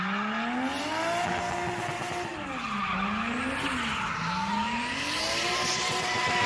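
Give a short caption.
Lexus IS300 drift car sliding in circles.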